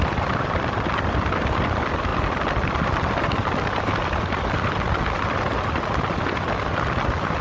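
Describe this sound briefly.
Tyres of a Toyota Hilux rolling along a gravel road, a steady rush of stones under the tread, mixed with wind on the microphone held outside the moving vehicle.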